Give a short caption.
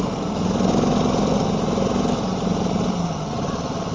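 Small engine of a homemade single-ski snowmobile running under way.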